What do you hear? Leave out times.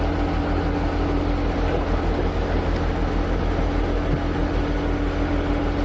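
Steady machine hum from the motor and pump units of an automatic fish-frying line, with one constant mid-pitched tone over a low drone; it does not change.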